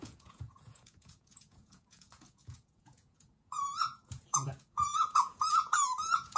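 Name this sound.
squeaky toy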